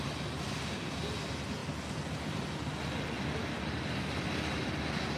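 Steady outdoor airfield ambience: a low, even rumble with a hiss over it and no distinct events.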